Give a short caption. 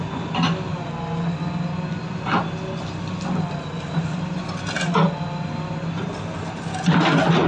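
JCB 3DX backhoe loader's diesel engine running steadily while the backhoe digs, with scattered sharp knocks from the bucket working the soil.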